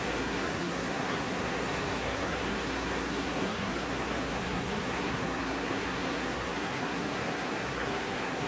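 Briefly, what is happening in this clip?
Car wash tunnel dryer blowers running, a loud steady rushing of air with a faint motor hum that comes and goes.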